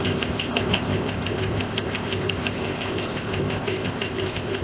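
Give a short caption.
Drinking-straw making machine running steadily, with a constant hum and a fast, even mechanical ticking.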